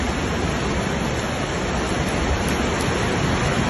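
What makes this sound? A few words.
floodwater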